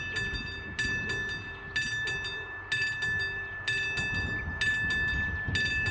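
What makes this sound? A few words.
crossing bell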